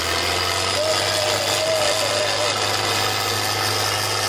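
Diesel tractor engines running flat out under heavy load as two tractors pull against each other, a steady deep drone. The thick black exhaust smoke marks the engines being worked to their limit.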